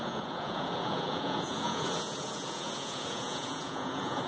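Electric passenger train arriving at a station platform, rolling past close by with a steady rumble of wheels and traction equipment. A brighter hiss joins in from about halfway through for two seconds.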